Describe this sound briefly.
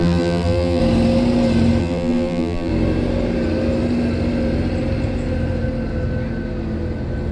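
A motor engine running with a steady rumble that fades slowly.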